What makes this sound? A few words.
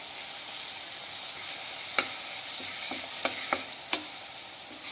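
frying food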